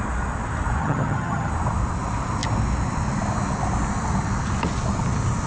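Steady rumble of road traffic crossing the highway bridge overhead, with a few light clicks from handling the spinning rod and reel.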